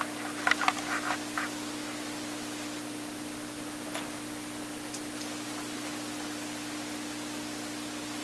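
A steady low hum with a hiss under it. About half a second in comes a brief flurry of light scratches and ticks, a cat's claws scrabbling on a blanket, with a few faint ticks after.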